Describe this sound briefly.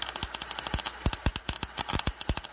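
MIG welder welding thin sheet steel, a dense crackling, sputtering buzz.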